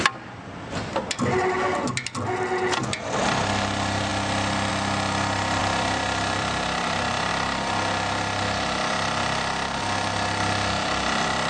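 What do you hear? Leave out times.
Richpeace CNC pattern sewing machine running and stitching steadily at speed.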